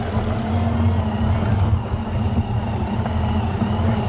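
FTC competition robot's electric drive motors and gearboxes running with a steady low hum and a faint high whine, picked up by a camera mounted on the robot itself.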